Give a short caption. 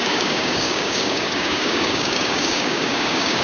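Rough surf breaking and washing against the rocks of a seawall jetty: a steady rush of waves.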